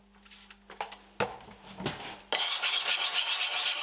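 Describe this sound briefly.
Double-sided axe puck sharpening stone rubbed fast against the cheek of a Rinaldi Calabria axe head: a steady gritty grinding, honing the edge after filing.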